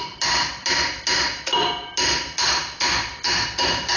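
Hammer blows on a steel drift, driving a wheel bearing out of a motorcycle wheel hub: steady, even strikes a little over two a second, each with a short metallic ring.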